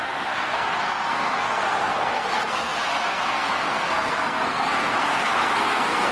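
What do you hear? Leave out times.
Continuous motorway traffic passing: lorries, vans and cars, mostly steady tyre and road noise that swells and eases as vehicles go by, with engine notes briefly rising out of it.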